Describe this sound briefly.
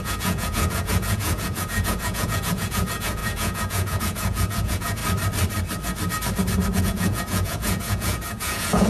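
Coarse salt being scrubbed around a cast iron skillet with a sponge: a rapid, steady back-and-forth gritty scraping.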